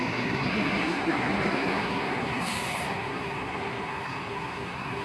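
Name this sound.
bus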